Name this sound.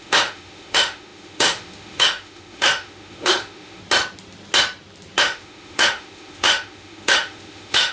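hammer on anvil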